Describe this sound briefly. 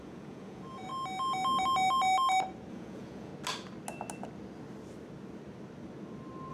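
NOAA Weather Radio alert signals through a weather radio's speaker.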